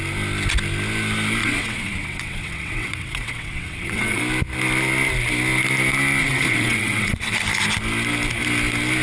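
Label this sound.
ATV engine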